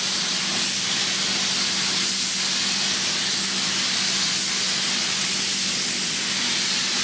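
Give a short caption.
Compressed-air gravity-feed paint spray gun hissing steadily as it sprays engine paint. A steady low hum runs underneath.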